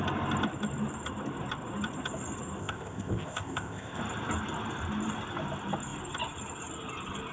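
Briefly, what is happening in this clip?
Truck engine running, heard from inside the cab, with road noise and small rattles.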